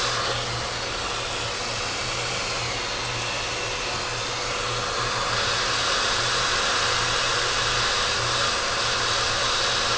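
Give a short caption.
Steady rushing air with a low hum from soldering-bench air equipment, swelling a little at times.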